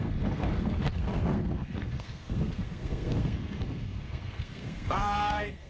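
Heavy wind buffeting on the microphone of a camera moving along with a bicycle ride, with scattered light knocks and rattles. Near the end a voice briefly speaks.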